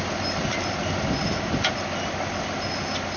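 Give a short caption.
Tractor engine running steadily under load while pulling a mounted reversible plough through dry stubble.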